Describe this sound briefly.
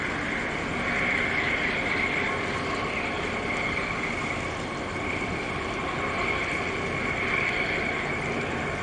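Steady engine drone of a large container ship moving through the harbour, under a constant hiss.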